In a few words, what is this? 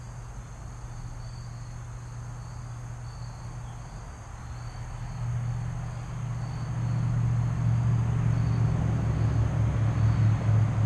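cricket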